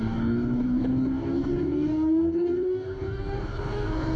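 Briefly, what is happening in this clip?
Kawasaki ZX-6R 636's inline-four engine running hard on track.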